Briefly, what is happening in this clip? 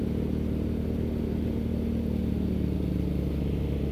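Yamaha Mio scooter's single-cylinder four-stroke engine running at a steady, unchanging throttle while wading through deep floodwater, with water washing around it. The throttle is held constant so the floodwater does not get into the exhaust.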